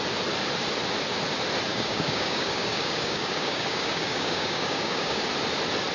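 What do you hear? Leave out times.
Wide tiered waterfalls cascading over rock ledges into a pool: a steady, even rush of falling water.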